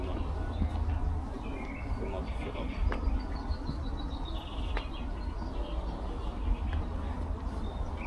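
Birds chirping now and then in short high calls, one sliding down in pitch, over a steady low rumble.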